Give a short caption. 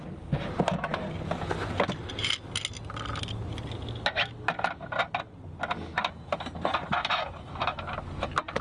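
Metal cookware and utensils clinking and clattering as they are handled, many small knocks and jingles throughout, over a low steady hum.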